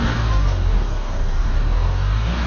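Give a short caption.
Dacia Duster driving along a rough gravel green lane: steady engine running with tyre and road rumble.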